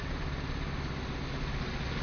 三星鄉義德村, Yilan County - Parking lot
In front of the convenience store, Parking lot, Rainy Day, Small village, Traffic Sound
Sony PCM D50+ Soundman OKM II